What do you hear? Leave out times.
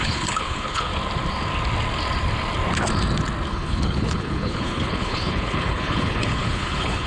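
Steady wind rumble on the microphone and road noise from a bicycle riding along a paved road, with a few sharp clicks.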